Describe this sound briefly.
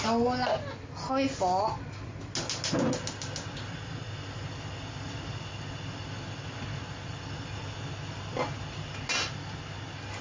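Seasoning bottles handled over a steel stew pot.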